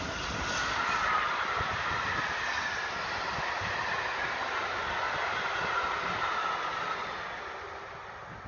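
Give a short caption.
DB Class 59 diesel locomotive, an EMD two-stroke V16, passing close at speed with a long train of coaches.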